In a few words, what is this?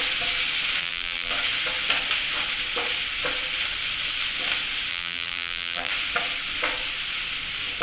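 frying onions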